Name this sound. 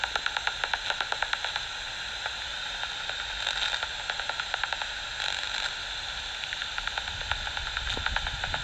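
bat detector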